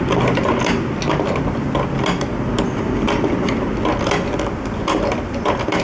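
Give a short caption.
Hand-cranked LEGO lever mechanism clicking as the crank is turned.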